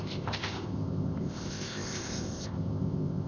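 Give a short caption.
Paint roller rolled back and forth through wet paint along the edges of a cabinet door: a hissing swish that swells and fades with each stroke, several times with short pauses, over a steady low background hum.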